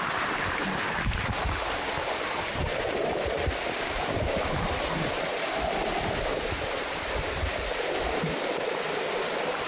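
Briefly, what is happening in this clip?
Small waterfall pouring steadily into a rock pool, a constant rush of falling water.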